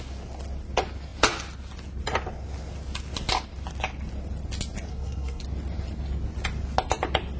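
Cooked lobster claw shell being cut with a chef's knife and cracked open by hand on a metal sheet pan: scattered sharp cracks and clicks, several in the first half and a quick cluster near the end. A steady low hum runs underneath.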